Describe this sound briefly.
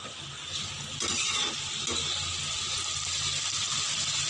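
A spatula scrapes and stirs pointed gourd pieces through a thick spice paste frying in a pan, with oil sizzling.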